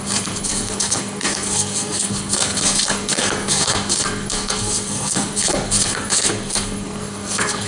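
A deck of tarot cards being shuffled by hand: an irregular run of short card flicks and taps, with a faint steady hum underneath.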